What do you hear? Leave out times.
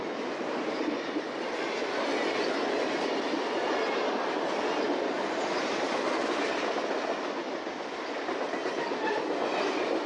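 Freight train cars rolling past close by: steady steel-wheel-on-rail noise with the repeated clickety-clack of wheels crossing rail joints.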